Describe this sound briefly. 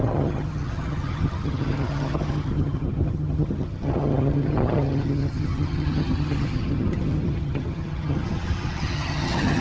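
City street traffic heard from a moving ride, with a constant low wind rumble on the microphone.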